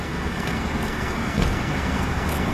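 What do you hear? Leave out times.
Steady background rumble like nearby traffic, with a few sharp clicks and cracks scattered through it.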